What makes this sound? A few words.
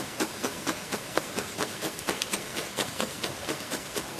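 felting needle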